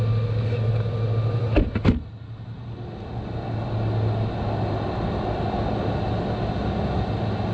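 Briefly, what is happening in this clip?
Steady low motor-vehicle rumble.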